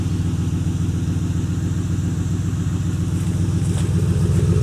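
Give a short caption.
Scattered clicks and rattles.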